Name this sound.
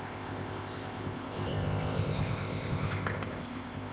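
fireworks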